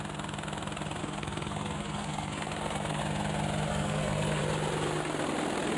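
Quadcopter drone rotors buzzing with a steady low hum that grows louder, a sweep falling in pitch over the last few seconds, then cutting off suddenly.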